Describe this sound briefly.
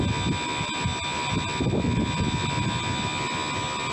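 RC model boat's small outboard motor running with a steady high whine.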